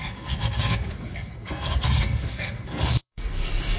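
A steel hand blade shaving across a wooden block in three scraping strokes, the last ending in a sharp scrape that cuts off suddenly. A softer steady hiss follows near the end.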